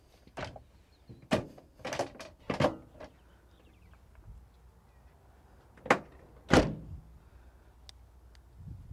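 Side doors of a 1985 Dodge B150 van being worked by hand. Several clunks of the latch and door come first, then the two doors shut with two loud thuds less than a second apart.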